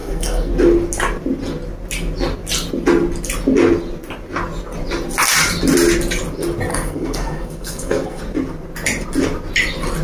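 A person eating pani puri close to the microphone: many short crunches of crisp fried puri shells and wet, squishy chewing. The loudest crack comes a little past halfway, when a puri shell is broken open by hand.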